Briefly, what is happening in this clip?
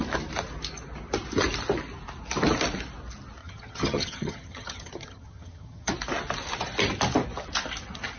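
Footsteps crunching and scuffing over a floor littered with paper, broken ceiling tiles and debris, in an irregular run of clicks and crackles.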